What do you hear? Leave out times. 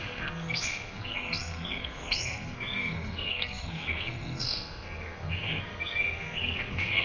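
House sparrows chirping.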